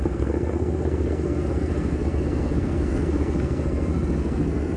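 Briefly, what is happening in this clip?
Ducati Monster 821's L-twin engine running steadily at low revs, with the engines of other motorcycles close around it.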